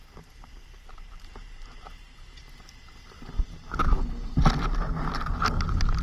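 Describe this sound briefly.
Underwater sound through a camera housing: a faint, sparse crackle of small clicks over a low rush.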